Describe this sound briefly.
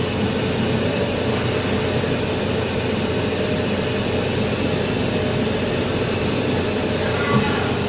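Hurco VMX30U five-axis CNC machining centre running with its spindle milling a part held in a vise.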